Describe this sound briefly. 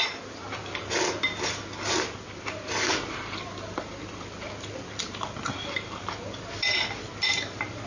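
Blue crayfish crunching dry ramen noodles: scattered sharp clicks and crackles with a few longer crunching bursts, over a steady low hum.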